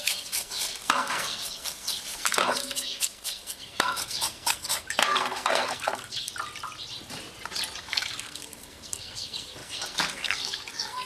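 Water splashing and sloshing in a large aluminium basin as pieces of pig's head skin are rubbed and turned over by hand. The splashes come in irregular bursts, busier in the first half and lighter from about halfway on.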